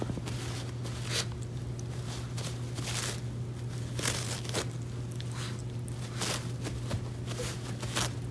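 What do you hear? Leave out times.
Shih Tzu chewing and tearing paper towels: irregular soft crinkles and rips of paper, with a steady low hum underneath.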